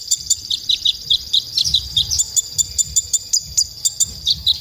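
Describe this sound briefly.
Male konin sunbird singing.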